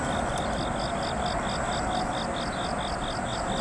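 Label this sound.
insects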